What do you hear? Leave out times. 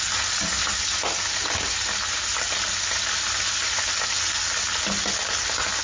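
Mackerel pieces frying in oil in a pan, a steady sizzling hiss.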